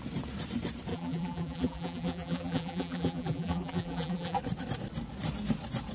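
Carrot rasped against a flat metal hand grater in repeated scratchy strokes, over a steady low hum.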